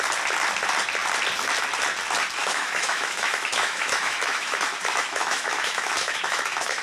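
Audience applauding in a hall: many hands clapping at a steady level.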